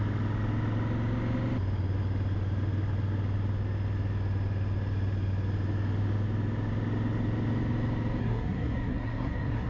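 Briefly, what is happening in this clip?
Honda XL1000V Varadero's V-twin engine running steadily while being ridden.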